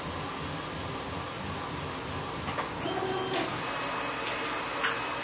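Laser engraver's head rastering back and forth with a rhythmic low motor pulse over the steady hiss of the air assist; about three seconds in the rastering stops and a brief motor whine follows as the engraving job finishes.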